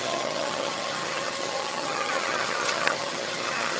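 Newborn basset hound puppies squeaking and whimpering in thin, wavering cries while they nurse, over a steady high hum. A single sharp click about three seconds in.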